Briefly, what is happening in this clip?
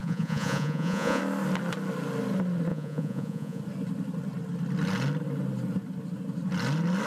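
TVR Chimaera 4.0's Rover V8 exhaust, the engine idling and blipped to sharp revs that rise and fall quickly.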